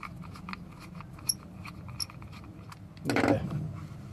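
Small screwdriver turning a tiny screw in a plastic lamp housing, with faint scattered clicks and light scraping. A short, louder sound with a tone in it comes a little over three seconds in.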